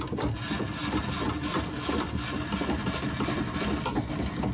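Vevor X-axis power feed motor running, driving the mill table through its spur gears with a steady light whir and fine gear chatter. The gear mesh has been set by ear, and the speaker calls it pretty quiet.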